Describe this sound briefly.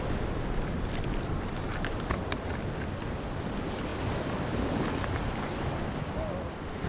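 Steady rushing noise of sea surf washing on rocks, mixed with wind.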